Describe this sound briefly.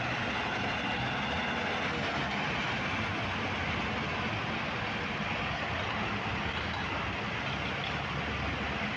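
Diesel engines of Kubota farm tractors and other heavy equipment running steadily as a slow convoy passes close by, with their road and engine noise overlapping.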